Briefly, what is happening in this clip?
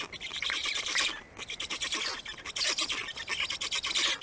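Black stork chicks in the nest giving a dense, rapid, rasping chatter of begging calls, broken by many brief pauses.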